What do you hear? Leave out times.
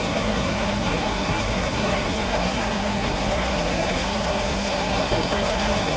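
Kawasaki Versys 650 parallel-twin engine running at a steady cruise.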